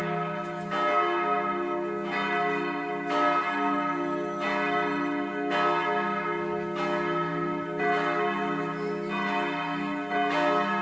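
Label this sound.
church bell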